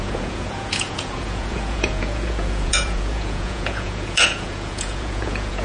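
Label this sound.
spoon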